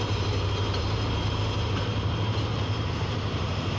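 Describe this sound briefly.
Pakistan Railways HGMU-30 diesel-electric locomotive passing close by.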